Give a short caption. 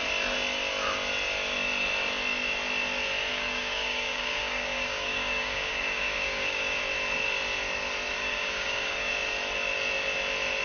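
Pressure washer motor running steadily with a high whine while its spray gun jets water onto muddy pigs and the concrete floor.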